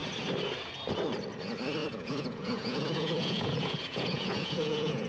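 Electric radio-controlled monster trucks racing on dirt: a wavering high-pitched whine of motors and gears rising and falling with the throttle, with knocks and clatter as the trucks hit ramps and land.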